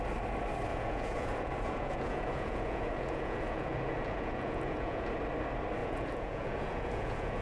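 Steady rumble and rush of air from a spray booth's ventilation fans running, with a few faint steady tones over it.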